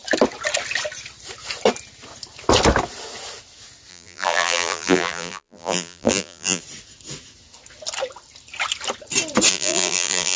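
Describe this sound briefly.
A knife scraping pork skin over a basin of water, in repeated bursts of rasping strokes, with a few knocks and splashes between them.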